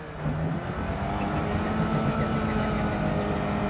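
Suzuki Samurai 4x4's engine held at high revs under load as the vehicle crawls over rocks. The engine sags briefly at the start, then picks up again about half a second in and holds a steady, loud note.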